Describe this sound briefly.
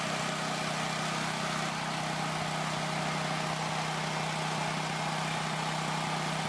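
Powerland portable natural gas generator running steadily on natural gas with an E3 spark plug fitted, an even engine hum that holds one speed throughout.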